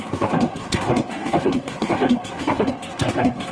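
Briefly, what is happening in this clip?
Old 22/24 BHP stationary engine with a large flywheel running steadily, giving an even, regular beat.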